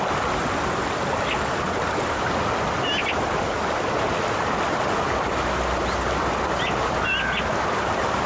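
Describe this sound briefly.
Chuya mountain river rushing in a steady, even roar of water.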